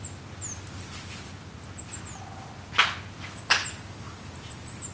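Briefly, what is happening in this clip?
Outdoor ambience of small birds giving short, thin, high chirps over and over, over a steady low wind rumble.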